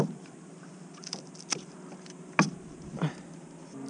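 A hooked little tunny (false albacore) splashing at the surface alongside a plastic kayak as it is drawn in by hand: about six short, sharp slaps and knocks at irregular intervals.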